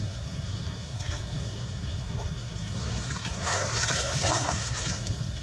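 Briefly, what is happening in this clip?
Water splashing and trickling as macaques wade and play in a shallow stone channel.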